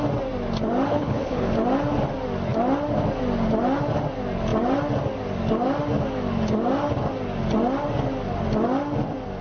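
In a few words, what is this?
car engine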